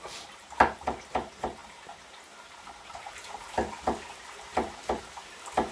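Kitchen utensils clattering: a series of light, sharp knocks in loose groups of two to four, with a quieter pause in the middle.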